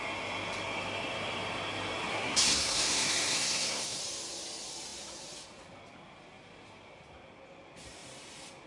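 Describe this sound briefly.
Automatic kitchen towel bundle packing machine running with a steady mechanical clatter and low hum.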